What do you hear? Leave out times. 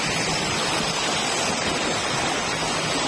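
Sea water surging and washing against shoreline rocks, with wind buffeting the microphone.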